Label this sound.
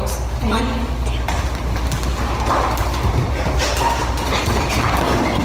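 footsteps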